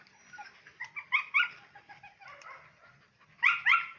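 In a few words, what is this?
dog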